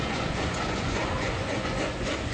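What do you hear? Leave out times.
A steam-hauled passenger train pulls out past the listener with its steam locomotive working. Regular beats come closer together as it gathers speed, over a steady hiss and the rumble of the carriages.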